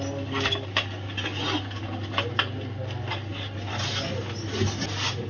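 Light handling noise of a thin metal strip and room-heater frame being fitted together: scattered small clicks and scrapes, over a steady low hum.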